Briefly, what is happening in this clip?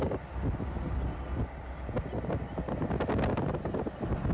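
Road and wind noise of a moving car, with wind buffeting the microphone in uneven gusts.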